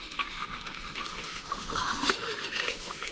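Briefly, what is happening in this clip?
Water running and trickling steadily, with small clicks and knocks throughout.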